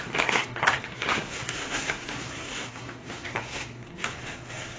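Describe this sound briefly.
Plastic packaging crinkling and rustling in irregular bursts as boxing gloves are handled and pulled out of a clear zippered vinyl bag and their plastic wrapping.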